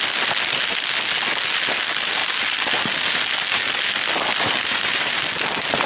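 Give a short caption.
Fireworks and firecrackers going off: a steady, dense crackling with frequent sharp bangs throughout.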